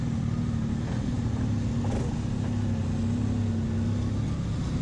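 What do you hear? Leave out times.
ATV engine revving up and down as the quad is ridden over rough ground, its pitch rising and falling again and again.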